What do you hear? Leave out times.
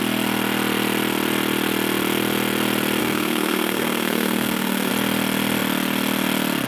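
OS FS-26 small single-cylinder four-stroke glow engine being started: a few light clicks.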